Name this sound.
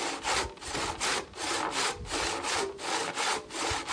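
crosscut saw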